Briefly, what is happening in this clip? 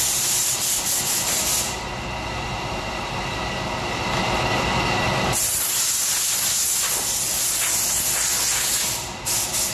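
Compressed-air blow gun hissing in about five long blasts.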